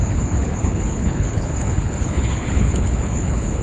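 Steady outdoor background: a low rumble with a thin, steady high-pitched whine over it, and no distinct events.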